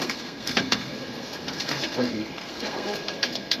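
Several sharp clicks of a finger pressing the lift car's stainless-steel push buttons: a couple about a second in, then a quick cluster near the end. Low murmured sounds run between the clicks.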